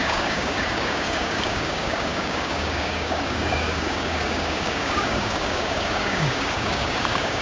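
Steady swishing of water as a person wades waist-deep through a lake.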